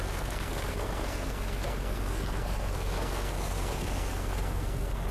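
Steady seaside ambience: waves washing on the shore under a constant low rumble.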